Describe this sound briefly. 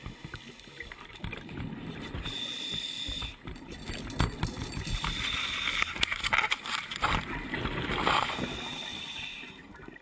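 Scuba diver breathing through a regulator underwater.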